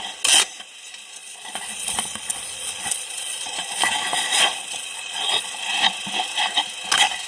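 Handling noise of a 360 camera being moved and repositioned: one loud sharp knock about half a second in, then scattered small clicks and rubbing.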